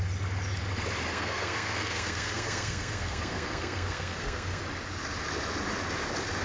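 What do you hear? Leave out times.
Gentle surf washing up on a sandy beach.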